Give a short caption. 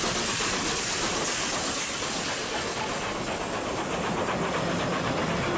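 Czechoslovak steam locomotive 464.202 pulling a passenger train away from a station, growing louder as it draws near.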